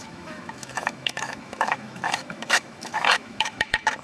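Hard coconut shell scraping and clicking as its contents are scraped and tipped out into a bowl: a run of short scrapes, then three sharp knocks close together near the end.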